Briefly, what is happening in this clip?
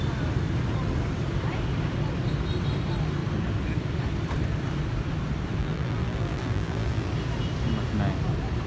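Steady low rumble of street traffic from motorbikes and cars, with a few short horn toots scattered through it.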